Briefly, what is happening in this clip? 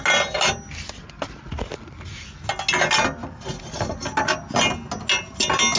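Metal transmission dipstick tube clicking, tapping and scraping against the exhaust and nearby underbody parts as it is worked into place by hand.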